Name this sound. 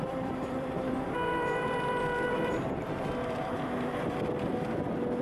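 vehicle horn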